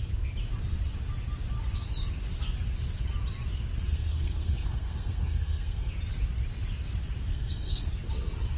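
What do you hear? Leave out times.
Outdoor pond-side ambience: a steady low rumble and a thin steady high whine.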